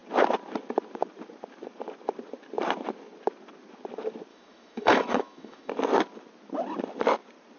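Paragliding harness fabric and webbing rustling and scraping against the camera, with scattered clicks and a sharp knock a little past four and a half seconds in.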